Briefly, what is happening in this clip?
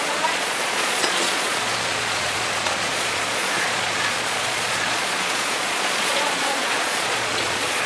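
Fingers mixing dal on a steel plate, with faint wet squelches and light ticks against the metal, under a steady hiss.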